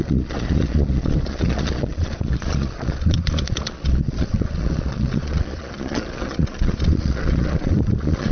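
Wind buffeting an action camera's microphone while a mountain bike rolls over a rough trail, with irregular knocks and rattles from the bike. There is a short run of quick ticks about three and a half seconds in.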